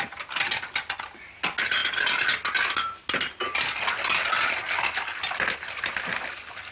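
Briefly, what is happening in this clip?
Crockery and cutlery clinking and clattering while dishes are washed: an irregular run of sharp chinks and rattles with a few brief ringing notes.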